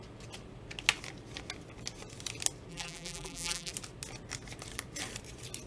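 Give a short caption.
Clear hard plastic trading-card holder being handled and turned over, giving irregular light clicks and plastic crinkling over a steady low room hum.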